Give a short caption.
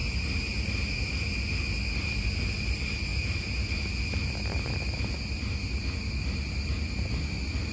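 Steady, unbroken high-pitched drone of a chorus of insects, with a low rumble underneath.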